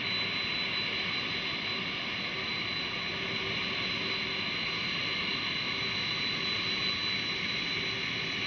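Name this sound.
jet engine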